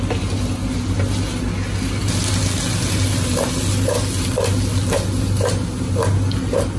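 A wooden spatula stirring cut vegetables in a steel cooking pot: soft scraping and turning, then in the second half a run of light knocks against the pot about twice a second.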